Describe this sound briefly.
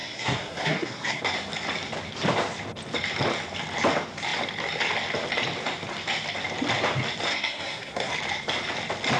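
Nunchaku swung and spun at speed in a striking and blocking combination: a fast, irregular run of clacks and clicks.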